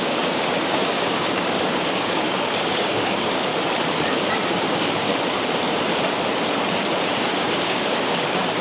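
Shallow river rushing steadily over and between boulders: an even, unbroken water noise.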